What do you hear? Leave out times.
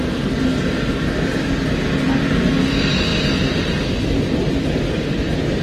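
Steady low rumble of a city street ambience, slowly growing louder.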